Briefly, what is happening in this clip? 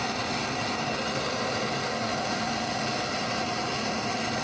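Handheld gas torch burning with a steady, even hiss as its flame heats a small steel part to red heat for oil blackening.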